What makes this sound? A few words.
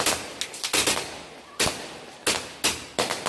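fireworks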